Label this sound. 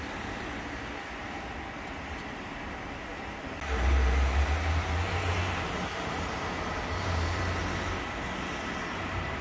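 street traffic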